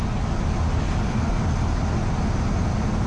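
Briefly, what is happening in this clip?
Scania L94UB single-deck bus with Wright Solar body, heard from inside its saloon while under way: a steady diesel engine and road rumble. The engine pitch rises and settles as it pulls, with a few light rattles.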